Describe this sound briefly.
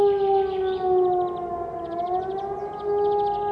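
Hörmann pneumatic high-power siren heard from about 3 km away, sounding the German 'warning of the population' signal.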